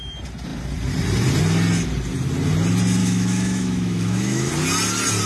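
Jeep Wrangler's engine revving under load as it crawls up a steep rock ledge. The revs climb about half a second in, ease briefly, hold high, then rise once more and drop near the end.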